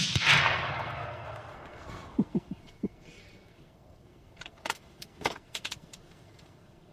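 Deer rifles, among them a .350 Legend, fired together on a count: two very loud reports about half a second apart, followed by a long echo rolling away over about two seconds. Short sharp clicks follow a few seconds later.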